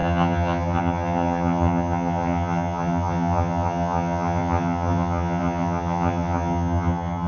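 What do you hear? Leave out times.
MTZ-82 tractor's four-cylinder diesel engine running steadily, swelling briefly a few times as the front loader lifts and sets down a round hay bale.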